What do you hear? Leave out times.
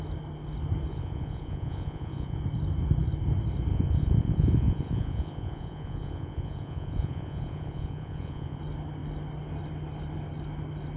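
Crickets chirping in a steady, even pulse over the low hum of an approaching train.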